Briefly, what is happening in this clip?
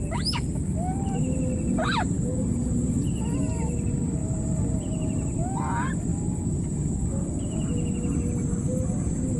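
Outdoor wetland ambience.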